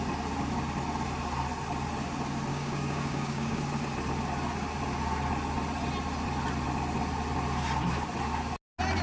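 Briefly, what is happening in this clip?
Diesel engine of a JCB 3DX backhoe loader running steadily under work.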